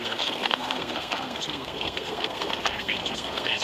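Small remote-canister gas camping stove burning under a lidded pot: a steady hiss with frequent crackling and ticking as the water heats.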